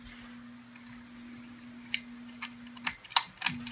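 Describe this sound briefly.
Ceiling fan motor running with a steady low hum, its bearings greased and mostly silent.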